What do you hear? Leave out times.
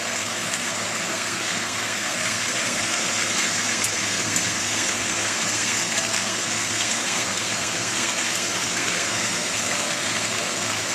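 Steady rushing noise of water, with a few faint ticks scattered through it.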